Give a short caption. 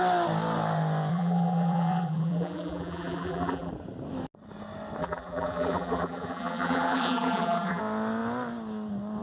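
Historic rally cars' petrol engines revving hard along a tarmac stage, the pitch climbing through each gear and dropping on the shifts and on lifting off for the bends; several car passes cut together.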